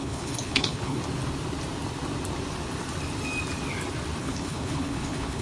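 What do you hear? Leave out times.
Gram-flour (besan) batter pakoras deep-frying in hot oil in a wok: a steady sizzle.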